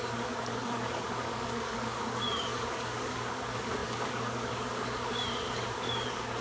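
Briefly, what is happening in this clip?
A large mass of honey bees from a feral colony, opened up for a comb cutout, humming steadily.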